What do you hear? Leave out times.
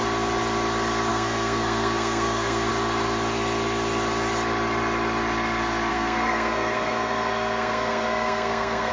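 Spray-finishing rig spraying top coat.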